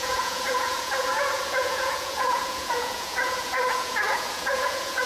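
Russian hounds baying in chase, their voices coming in a run of repeated calls about two or three a second.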